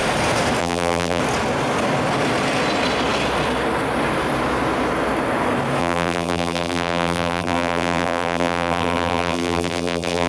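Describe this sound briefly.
Snowplow trucks driving along a snow-covered street: a steady, loud rumble.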